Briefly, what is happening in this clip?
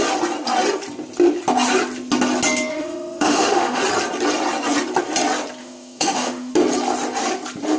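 Steel spoon stirring whole spices in hot oil inside a steel cooking pot, scraping and clinking against the pot's sides and bottom in quick repeated strokes.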